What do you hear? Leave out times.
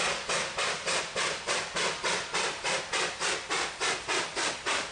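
Narrow-gauge NA class 2-6-2T steam locomotive working hard up a grade with a loaded goods train.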